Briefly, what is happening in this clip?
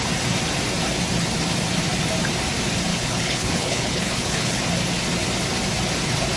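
Steady hiss and low hum of an aquarium system's water circulation and pumps, running evenly with no breaks.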